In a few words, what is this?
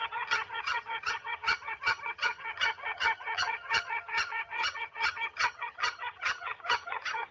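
junglefowl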